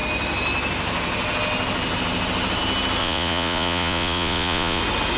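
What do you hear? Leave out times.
Arçelik 5900E front-loading washing machine's drum motor whining as it spins up to a high spin speed with a single wet bath towel as an unbalanced load.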